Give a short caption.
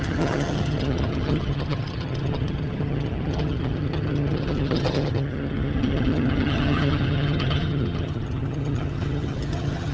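A vehicle engine working hard.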